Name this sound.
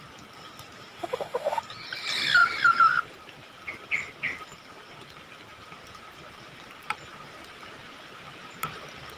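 junglefowl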